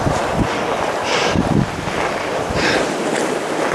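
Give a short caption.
Fat-tire e-bike rolling unpowered over packed, rutted snow, with its motor dead: steady tyre noise and wind on the microphone.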